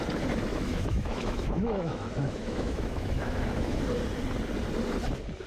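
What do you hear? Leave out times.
Wind rushing over the camera microphone while a mountain bike rolls fast down a dirt trail, with tyres crunching over dirt and rocks and repeated knocks and clatter from the bike on the rough ground.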